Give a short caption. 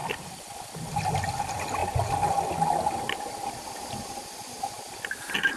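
Underwater sounds of water moving and gurgling around the camera.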